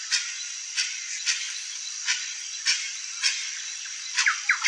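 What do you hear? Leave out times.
Outdoor nature ambience.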